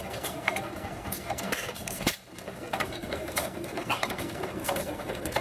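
1916 9-horsepower hit-and-miss stationary gas engine running smoothly, with a quick, uneven clicking from the engine, two to three clicks a second.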